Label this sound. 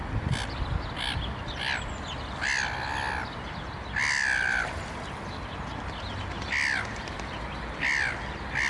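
crow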